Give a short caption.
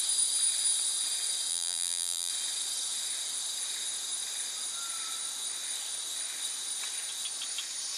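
Rainforest insect chorus: a steady, high, shrill drone of insects.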